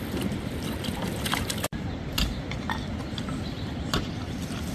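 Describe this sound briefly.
Hand tools chopping.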